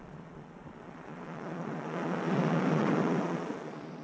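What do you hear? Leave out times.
Small waves breaking and washing up a sandy beach.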